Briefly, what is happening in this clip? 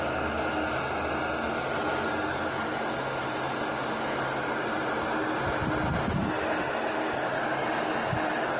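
Electric heat gun running steadily, its fan blowing with a steady whine, as it shrinks marine heat-shrink tubing over crimped wire connections.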